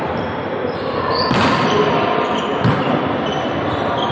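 A volleyball being hit twice during a rally, about a second and a half apart. Each hit is a sharp slap that echoes in a large gym hall.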